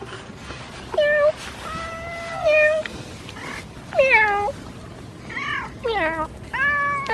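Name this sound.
cat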